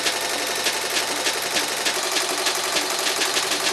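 Ricoma TC-1501 15-needle commercial embroidery machine running, with a steady, even clatter of stitching as the needle head sews lettering onto an apron in a hoop.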